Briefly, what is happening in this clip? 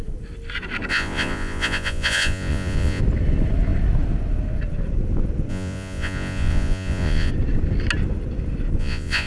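Wind buffeting the microphone, a heavy rumbling rush that swells and eases, with scattered light clicks and rattles.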